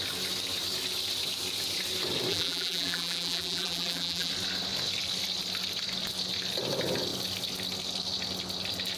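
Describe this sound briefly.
Hot cooking oil sizzling in a wok over a gas flame: a steady hiss that starts suddenly as the oil goes into the hot pan.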